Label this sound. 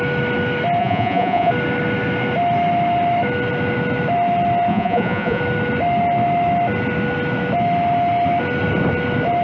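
level crossing alarm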